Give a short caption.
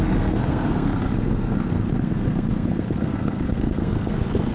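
Trials motorcycle engine running.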